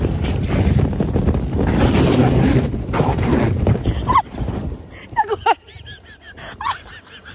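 Loud rushing noise of air buffeting the microphone, heavy in the low end. It drops away about four and a half seconds in, leaving a few short, high-pitched voice calls.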